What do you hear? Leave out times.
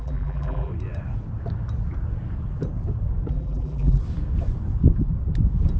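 Steady low rumble of wind on the microphone and water against a bass boat's hull, with scattered light clicks and knocks, while a hooked fish is played and netted.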